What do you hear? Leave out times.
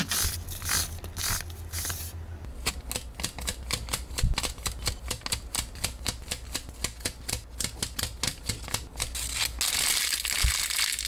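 Close-up handling of plastic food boxes and packaging: crinkling and rustling plastic, many light taps and clicks of lids and containers, with a couple of longer stretches of dense rustling.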